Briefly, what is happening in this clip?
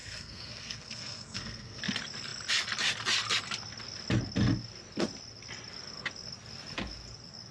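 Crickets chirping steadily, a constant high trill, under the intermittent crinkling, scraping and tapping of plastic window tint film and its liner being handled and smoothed onto wet door glass.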